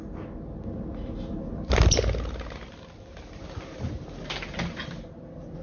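A sudden loud clatter about two seconds in that dies away within half a second, followed by softer knocks and rustling.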